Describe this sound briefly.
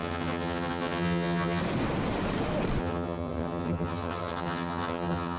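River rapids rushing and splashing around a kayak, with wind buffeting the microphone.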